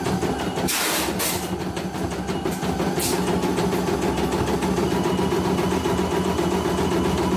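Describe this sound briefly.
CNY E900 computerized embroidery machine stitching, its needle running in a steady fast rhythm over the motor hum.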